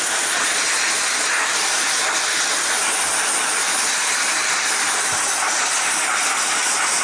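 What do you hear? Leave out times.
Dry ice blaster firing compressed air and dry ice pellets through a narrow nozzle wand at an alloy wheel's hub and crevices: a steady, unbroken hiss.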